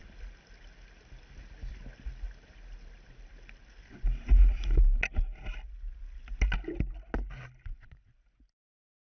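Flowing river water and rain make a steady hiss. From about three and a half seconds in, loud low rumbling and sharp knocks on the microphone come over it, then all sound stops abruptly shortly before the end.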